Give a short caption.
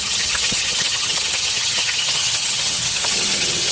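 Dried salted fish (tuyo) sizzling steadily in hot cooking oil in a wok, with more fish laid in with tongs.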